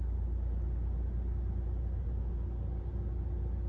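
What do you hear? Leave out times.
Semi-truck driving at road speed, heard from inside the cab: a steady low engine and road drone.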